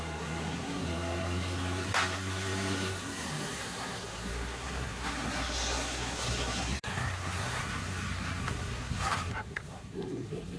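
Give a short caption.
A motor vehicle's engine running nearby, its low hum shifting in pitch in steps.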